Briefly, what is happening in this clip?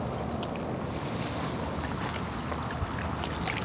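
Steady wind rumble on a handheld phone's microphone, with light, scattered crackles of dry leaf litter being disturbed.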